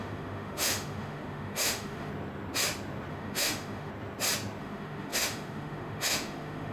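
Kapalbhati breathing: eight short, sharp, forceful exhalations through the nose, about one a second, each pushed out by pulling the belly in.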